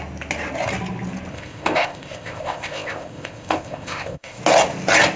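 Metal spatula scraping and knocking against a metal pan while stir-frying scrambled egg with onion-tomato masala. A few scattered strokes at first, then quicker, louder scrapes in the last second or so.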